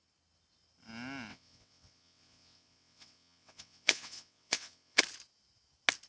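Flint being knapped by hand: four sharp stone-on-stone strikes of a quartz hammerstone on a flint core in the second half, about half a second to a second apart. A brief animal call sounds about a second in.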